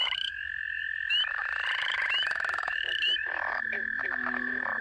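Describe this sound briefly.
Recorded calls of northern Wisconsin frogs and toads (wood frog, boreal chorus frog, spring peeper, northern leopard frog, American toad, gray treefrog, green frog and American bullfrog), played in the order of their breeding season. High repeated chirps come first.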